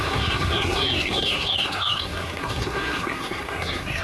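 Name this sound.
duckling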